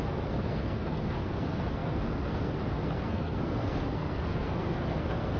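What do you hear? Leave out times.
Moto Guzzi Griso's V-twin engine running at a steady cruise, with wind rushing over the microphone.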